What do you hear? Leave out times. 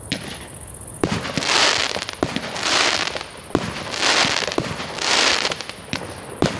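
Xplode XP4650 'Big Desaster' F3 compound firework battery (19, 25 and 30 mm tubes) firing.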